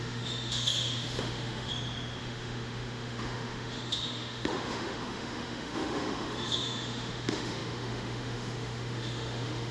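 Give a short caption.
Tennis ball struck by racquets during a rally on an indoor hard court.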